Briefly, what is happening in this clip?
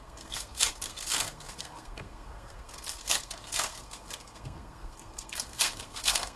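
Foil trading-card packs being torn open and crinkled by hand.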